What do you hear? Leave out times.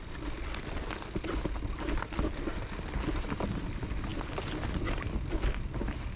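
Mountain bike riding over a rough natural trail.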